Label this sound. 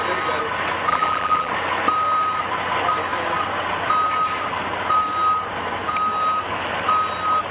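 reversing alarm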